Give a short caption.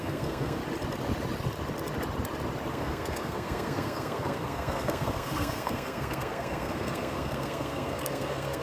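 Road traffic noise heard while riding along a busy road.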